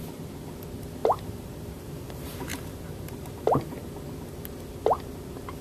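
Samsung Galaxy Note 3 touch sound: three short water-drop 'bloop' tones, each rising quickly in pitch, as the touchscreen is tapped through the menus. A brief soft rustle comes between the first two.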